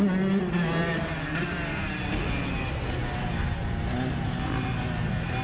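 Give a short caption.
Husqvarna TC 125's two-stroke single-cylinder engine heard from on the bike, revving hard and dropping off again and again as it is ridden through jumps and corners.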